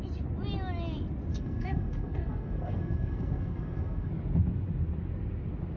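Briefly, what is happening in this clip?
Steady road and engine noise inside a Chevrolet car's cabin while driving at highway speed, with faint voices now and then.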